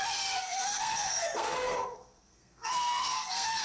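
A child screaming close to the microphone: two long, loud, high-pitched screams, the second starting about two and a half seconds in.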